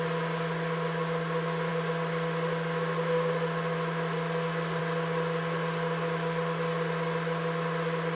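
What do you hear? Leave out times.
Homemade Tesla turbine spinning steadily at just under 10,000 rpm on 15 psi: a constant hum at its rotation speed with higher overtones, over a steady high hiss.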